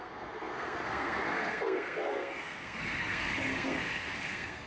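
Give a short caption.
Electric passenger trains passing through the station at speed.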